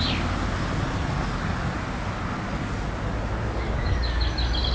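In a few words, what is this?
engine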